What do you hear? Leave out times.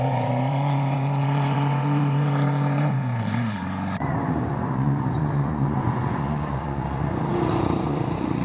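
Safari race car engine under hard acceleration, its pitch climbing and dropping through gear changes.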